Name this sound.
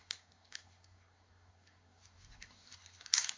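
plastic bag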